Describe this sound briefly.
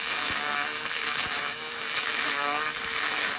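YesWelder YWM-211P pulse MIG welder running an arc on aluminum.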